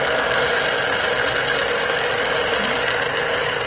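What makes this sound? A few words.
citrus juicer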